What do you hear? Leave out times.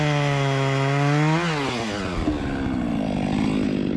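Gas chainsaw running at high revs while cutting into an oak trunk. Its engine pitch drops and picks back up a couple of times as the chain bites into the wood.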